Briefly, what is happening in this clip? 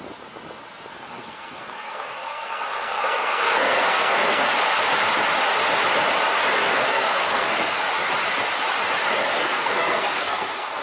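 Keikyu electric commuter trains running past: the rumble of wheels on the rails with a steady whine.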